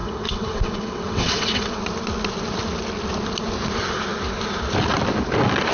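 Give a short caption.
A swarm of dwarf honeybees buzzing steadily around their small open comb.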